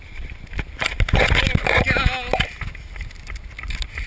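Handling noise on a wearable action camera as it is turned around: a quick cluster of knocks and scrapes about a second in, then a few lighter thuds.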